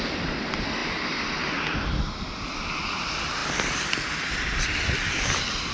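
Steady low outdoor rumble, with a few light clicks of tackle handling and a soft thump about two seconds in.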